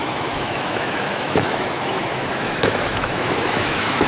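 A steady rushing noise, with a few short knocks of footsteps on stony ground scattered through it.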